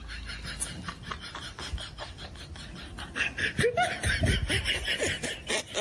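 Budgerigars chattering: a fast run of clicks and warbling that grows louder about halfway through, with short squeaky chirps near the end.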